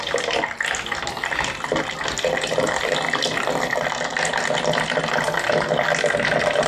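Hot water running in a thin stream from a homemade water heater's outlet pipe into a plastic jug, a steady splashing trickle.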